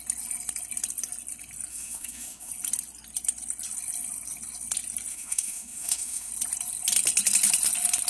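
Thin jet of coolant squirting and spattering into a BMW's expansion tank as the electric water pump pushes it round to bleed the system, crackling with small spits of air. About seven seconds in it turns louder and gushier as a rush of trapped air bubbles is forced out.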